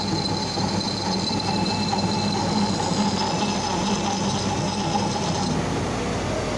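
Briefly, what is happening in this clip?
Metal lathe running, spinning a turned steel excavator pin.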